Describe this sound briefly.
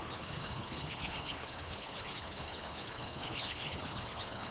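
An outdoor insect chorus: crickets chirping in a steady, regular rhythm over a continuous high-pitched trill.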